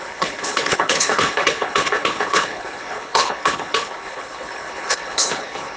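Quick irregular taps and knocks on a stainless steel spice grinder cup as it is shaken and tapped to knock ground curry powder out. The run of taps lasts about four seconds, with one more tap near the end.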